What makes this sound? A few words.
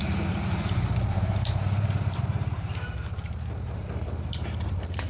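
engine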